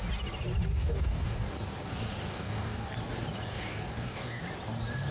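Steady chorus of crickets, a high, finely pulsing trill, with a low rumble during the first second and a half.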